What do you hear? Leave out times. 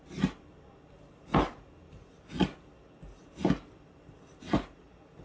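Cleaver chopping through raw tanguigi (Spanish mackerel) fillet onto a wooden cutting board.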